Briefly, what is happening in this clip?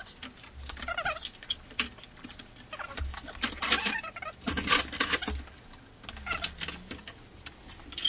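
Busy clatter of hand tools and a steel engine hoist being handled: irregular clinks, knocks and rattles, with a few short squeaks.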